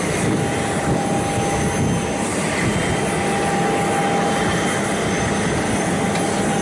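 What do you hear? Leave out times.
Jet engine idling on an airport apron: a steady turbine whine over a wide, even rushing noise.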